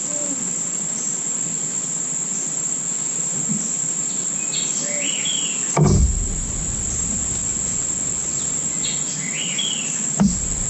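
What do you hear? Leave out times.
Summer woodland sound: a steady high-pitched insect drone.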